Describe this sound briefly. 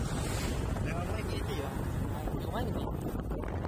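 Steady wind rumble buffeting the microphone of a vehicle driving along a rough road, with engine and tyre noise underneath.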